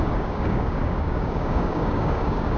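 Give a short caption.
Wind rushing over the microphone of a motorcycle riding at road speed, with engine and tyre noise underneath; a loud, steady noise with no breaks.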